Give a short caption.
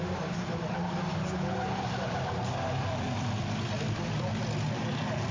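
Several van engines running hard together as a pack of vans races round a short oval track, a loud continuous mix of engine noise with no break.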